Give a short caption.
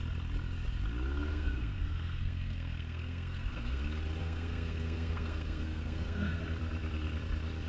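Yamaha sport motorcycle engine idling steadily.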